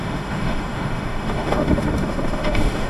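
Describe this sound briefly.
Metal spoon clinking against an enamel bowl.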